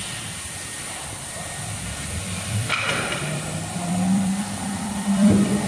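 Foam CNC router with a swing head carving a styrofoam block: a steady high spindle whine over the hum of the axis motors. The hum steps up in pitch around the middle as the head moves. There is a short noisy burst about two and a half seconds in.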